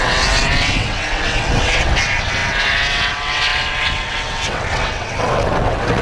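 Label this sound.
diesel locomotive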